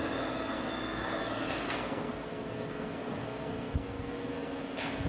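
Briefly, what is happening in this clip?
Steady mechanical hum of workshop machinery with a few high whining tones.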